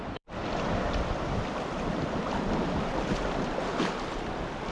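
Moving water with wind buffeting the microphone, a steady noisy rush with faint splashes; the audio drops out completely for a moment about half a second in.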